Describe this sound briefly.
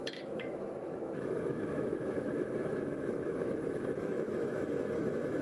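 Steady roar of a propane burner.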